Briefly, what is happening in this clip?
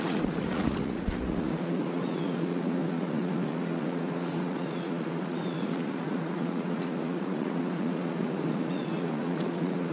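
Steady rush of river current flowing past the feet, with some wind noise on the microphone.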